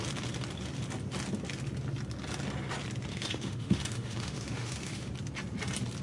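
Thin clear plastic bag being unfolded and smoothed out by hand, crinkling in many small, irregular crackles.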